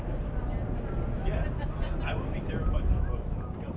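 Steady low rumble of a passenger ferry under way, swelling slightly about three seconds in, with people talking in the background.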